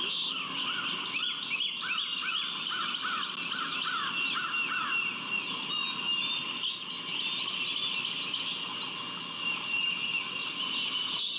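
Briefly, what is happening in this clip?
Dawn chorus of many small birds chirping and trilling at once, over a steady high-pitched drone.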